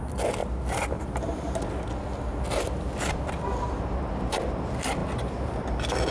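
Chef's knife sawing through the crisp, toasted crust of a loaf of pizza bread, with short crunching, crackling strokes about once a second.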